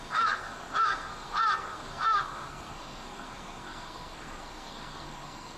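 A crow caws four times in quick, even succession, about a second and a half of calls, then a few much fainter caws follow. Steady soft hiss of mountain forest ambience underneath.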